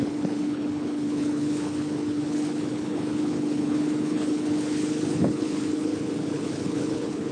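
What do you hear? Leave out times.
Motorboat engine running steadily, with wind rushing over the microphone.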